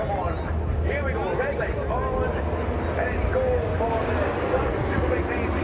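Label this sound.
motorcycles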